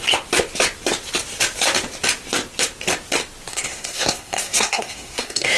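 A deck of tarot cards being shuffled by hand: a steady run of crisp card slaps, about four a second.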